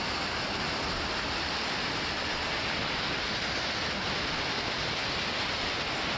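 Ocean surf washing over a shallow sandy shoreline: a steady rush of foaming water.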